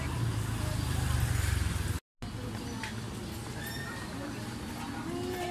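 Low rumble of a car engine and street traffic for about two seconds, then the sound cuts out for a moment. After the cut the rumble is gone, leaving a quieter background with faint voices.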